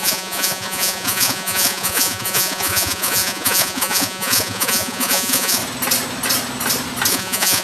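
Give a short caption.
Folder gluer machine running while folding and gluing short boxes.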